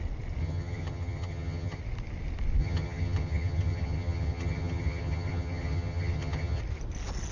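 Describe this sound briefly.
Small spinning reel on a short ice-fishing rod.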